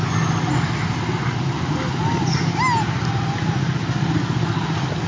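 Baby long-tailed macaque whimpering and squealing in several short, arched squeaky cries, the loudest about two and a half seconds in, over a steady low hum.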